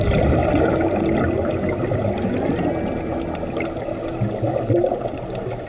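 Scuba divers' exhaled air bubbles gurgling and bubbling, recorded underwater, with a sharper pop about five seconds in.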